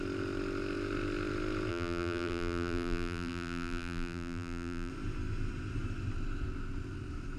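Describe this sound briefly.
Honda XR100 mini bike's small four-stroke single running under way, rising in pitch as it winds up, holding steady revs and easing off a few times, with low wind rumble on the microphone.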